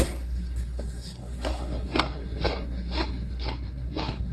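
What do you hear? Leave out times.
Chunks of cornstarch and tapioca starch crunching and crumbling in many sharp, irregular crackles as a gloved hand squeezes and breaks them on aluminium foil, with a few stretches of the foil crinkling.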